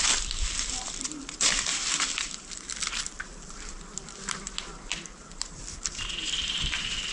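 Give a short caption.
Dry fallen leaves and stony ground rustling and crunching as hands work through them, with scattered sharp clicks of small stones and twigs.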